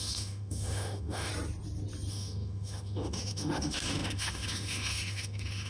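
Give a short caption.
A sheet of paper being folded by hand on a table: soft, irregular rustling and fingers sliding along the paper to press the creases.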